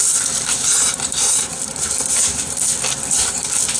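A person eating chicken feet and bean sprouts by hand, with irregular chewing and smacking noises.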